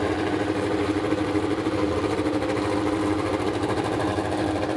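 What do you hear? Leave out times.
An engine idling at a steady, unchanging pitch.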